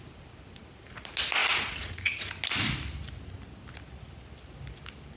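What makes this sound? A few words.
slime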